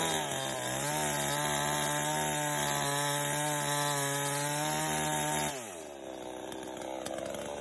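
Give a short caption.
Gasoline chainsaw cutting through a small tree trunk.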